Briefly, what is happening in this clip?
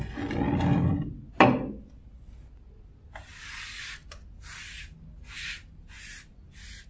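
Small wire brush scrubbed rapidly back and forth over the rusty steel tang of an old knife: a dense, continuous scratching.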